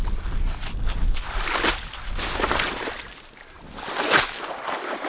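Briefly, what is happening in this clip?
Boots sloshing through wet slush and shallow meltwater on a thawing lake, a few separate splashy steps.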